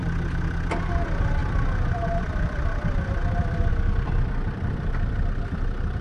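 Land Rover Defender's engine running while its front winch pulls the truck forward through snow on a taut cable. A whine slides lower in pitch over a few seconds, and there is a sharp click about half a second in.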